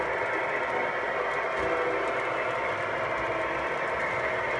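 Polar Express electric model train running around its track: a steady mechanical whirr of the motor and the wheels on the rails.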